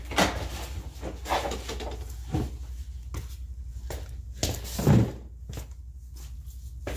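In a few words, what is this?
objects handled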